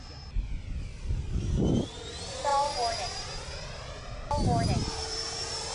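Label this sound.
model jet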